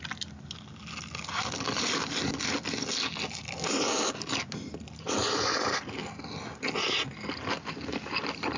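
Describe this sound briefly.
Close-miked eating: crunching and chewing of a crispy breaded cheese pork cutlet, and slurping and chewing of cold spicy chewy noodles.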